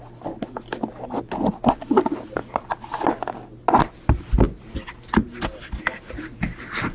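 Trading cards and their cardboard packaging handled by hand on a table: scattered light clicks, taps and sliding rustles, with a few sharper knocks about two and a half to four and a half seconds in.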